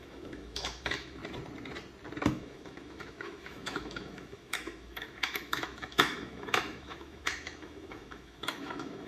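Small, irregular clicks and taps of a screwdriver turning in the screws of an intercom clamp mount as it is tightened onto a motorcycle helmet's shell, coming thicker in the second half.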